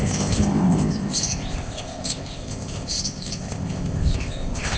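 Outdoor ambience with small birds chirping in short bursts roughly every second, over a low steady background hum.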